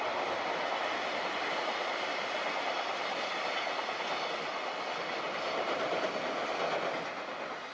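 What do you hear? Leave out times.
Container freight train hauled by an EF66 electric locomotive running past, its wagons rattling steadily over the rails.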